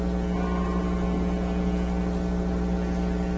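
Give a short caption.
Steady electrical mains hum and buzz with a stack of overtones, unchanging throughout.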